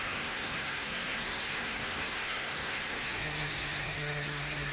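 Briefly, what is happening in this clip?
Onboard sound of a sport motorcycle's engine running at mid revs, its note easing and rising gently with the throttle through bends. A loud, steady rush of wind noise runs over it and briefly swamps the engine a few times.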